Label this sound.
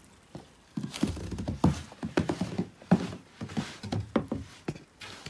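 axe on ice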